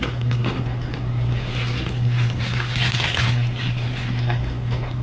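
Bubble wrap crinkling and crackling as it is pulled off by hand, in scattered bursts that are busiest about two and a half to three and a half seconds in, over a steady low hum.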